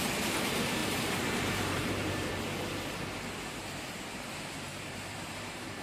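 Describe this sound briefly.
Steady whirring din of yarn spinning frames running, with a constant low hum underneath.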